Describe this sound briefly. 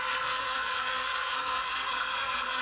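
Sound decoders (ESU LokSound v5) in HO-scale GE AC4400CW model locomotives playing diesel prime-mover sound through their small onboard speakers. The engine sound runs steadily with a fast, even pulse and a constant hum.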